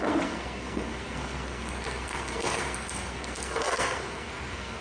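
A few light clicks and brief rustles as banana-plug patch cords are handled and plugged into the sockets of an op-amp trainer panel, over a faint low hum.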